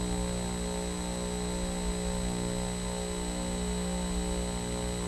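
Steady electrical mains hum, a low buzz with evenly spaced overtones, over a faint hiss.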